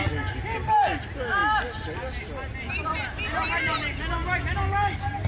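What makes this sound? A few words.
shouting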